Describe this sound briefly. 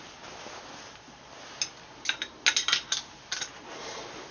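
Scattered metallic clicks and clacks from AR-15 parts being handled: the upper receiver and bolt carrier group knocking and sliding together.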